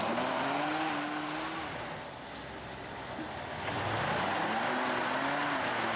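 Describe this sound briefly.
Jeep CJ engine revving in long surges under load as it climbs a rock ledge off-road.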